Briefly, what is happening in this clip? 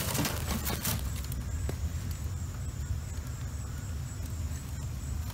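A pet rabbit moving about in its wire cage on hay.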